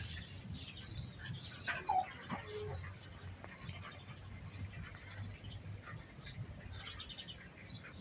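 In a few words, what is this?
kitten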